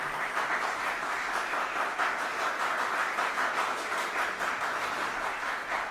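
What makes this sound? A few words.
applause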